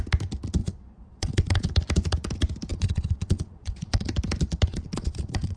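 Typing on a computer keyboard: quick runs of key clicks, pausing briefly about a second in and again near the four-second mark.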